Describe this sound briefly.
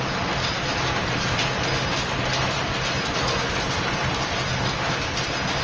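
Belt-driven metal lathe running in a line-shaft machine shop: a steady dense clatter of gears and flat belts over a low steady hum.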